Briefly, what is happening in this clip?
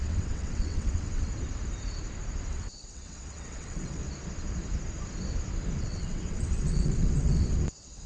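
Outdoor background noise picked up by a trail camera's built-in microphone.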